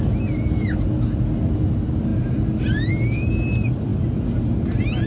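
Boeing 737-800's CFM56 jet engines at takeoff thrust, heard from inside the cabin during the takeoff roll: a loud, steady rumble with a constant hum. Three short, high rising tones sound over it, about half a second in, near the middle and near the end.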